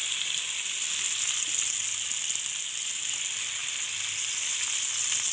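Skewered raw chicken boti kabab pieces sizzling steadily in hot oil in a frying pan, an even high hiss in the first minutes of shallow-frying.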